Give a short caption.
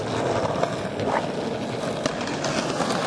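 Skateboard wheels rolling over rough concrete, a steady gritty rumble.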